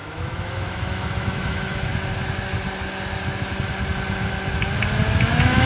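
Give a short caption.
Small handheld USB mist fan's motor starting up and running with a steady whirr, its air gusting on the microphone.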